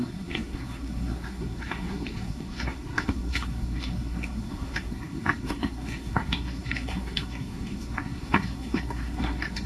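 A cat chewing and eating, heard as faint, irregular small clicks and smacks over a low steady hum; the cat is eating after having teeth extracted for stomatitis.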